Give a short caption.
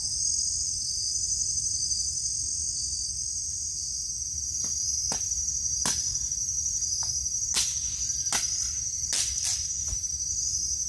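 Food frying and sizzling in a pot over a campfire.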